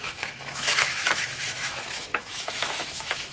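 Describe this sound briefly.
A picture book's page being lifted and turned by hand.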